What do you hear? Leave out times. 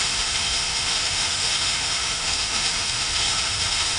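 Steady wind rush over a motorcycle-mounted camera at road speed, with a sportbike's inline-four engine running underneath.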